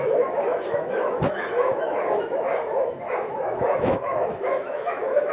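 Several dogs vocalising as they play together: a continuous run of short calls that bend up and down in pitch, with a couple of dull thumps.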